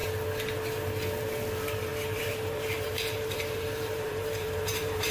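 Kitchen knife cutting through semolina makrout dough against a granite counter, with a few faint clicks and scrapes of the blade on the stone, over a steady low hum.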